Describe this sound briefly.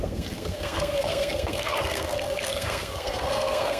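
Hands digging and scooping through soft wet mud: irregular wet squelches and slaps, with water trickling.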